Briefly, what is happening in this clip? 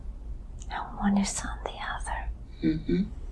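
A woman speaking in a soft whisper.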